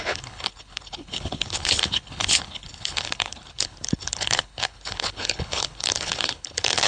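A Velcro hook-and-loop fastener being pulled apart in a series of short rips, with hand-handling noise on the camera, the loudest rip near the end.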